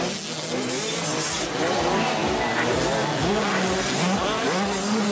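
Several 85cc two-stroke motocross bikes racing, their engines revving up and down over one another.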